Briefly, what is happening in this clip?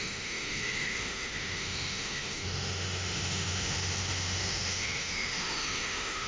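Handheld angle grinder cutting through a rusted steel fire-escape bracket, a continuous loud, high-pitched grinding of disc on metal. The motor's whine dips and recovers a few times as the disc bites.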